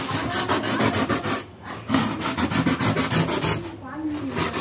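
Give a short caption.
A small blade cutting through a thermocol (expanded polystyrene) sheet, a rapid run of scratchy, rasping strokes broken by a few short pauses.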